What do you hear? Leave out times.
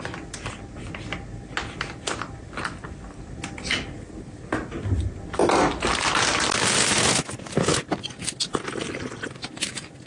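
Objects being handled.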